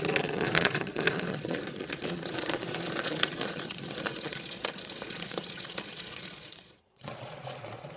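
A toilet flushing: a sudden rush of water that slowly dies away. After a break of about a quarter second, a kitchen mixer tap runs into a stainless steel sink.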